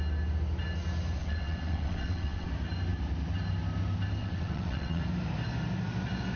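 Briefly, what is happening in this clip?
Diesel locomotive engine idling close by with a steady hum.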